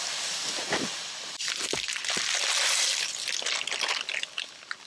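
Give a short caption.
Stew sizzling and steam hissing in a cast-iron Dutch oven over a campfire, rising and falling in several swells, with scattered clicks and scrapes from the pot and utensils.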